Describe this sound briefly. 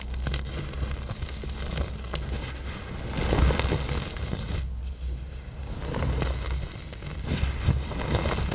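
Blocks of pressed black iron oxide powder being crushed, a dense, irregular run of crunching and crackling as the hard blocks break and crumble to powder, with a few short lulls.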